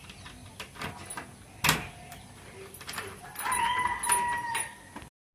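uPVC door handle and lock mechanism being worked: scattered light clicks and one sharp clack about one and a half seconds in. A short, steady high tone sounds for about a second from about three and a half seconds in.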